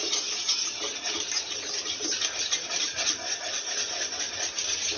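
A utensil stirring and scraping quickly around a pan of thick, drying reduced milk, in fast repeated strokes. The stirring is kept up without a pause so the milk does not catch on the bottom as it dries into kalakand.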